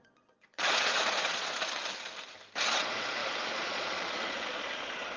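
Food processor blade running and chopping whole Oreo cookies into crumbs, in two pulses: a loud run of about two seconds, a brief stop, then a second run that slowly fades with a sinking hum toward the end.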